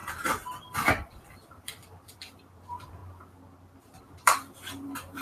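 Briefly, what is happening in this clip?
Paper scraps rustling and sliding on a tabletop as they are handled and arranged, in short scattered spells with quiet stretches between.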